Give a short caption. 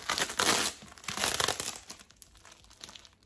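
Clear plastic wrapping on a cardboard shipping box crinkling and tearing as it is pulled off by hand.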